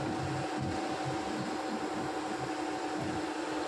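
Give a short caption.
Plastic injection moulding machine's hydraulic pump running with a steady hum: two even tones over a hiss.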